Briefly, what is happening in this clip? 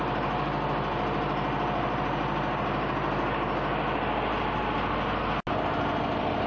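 A generator engine running steadily with a loud, even drone.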